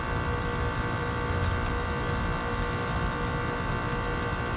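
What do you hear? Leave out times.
Lennox Merit heat pump outdoor unit running steadily: an even hum made of several steady tones over a low rumble.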